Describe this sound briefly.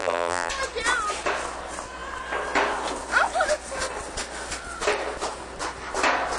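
Voices in the background with many short knocks and clicks scattered throughout, the sounds of children playing.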